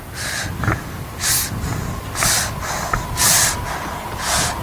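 Heavy breathing close to the microphone: a hissing breath about once a second over a low rumble.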